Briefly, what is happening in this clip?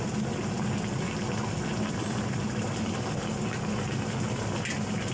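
Chicken pieces sizzling and bubbling in their own juices in a non-stick frying pan.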